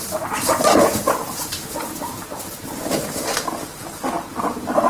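Guinea pigs making short, quiet squeaks over and over, with a brief louder rustle about half a second in.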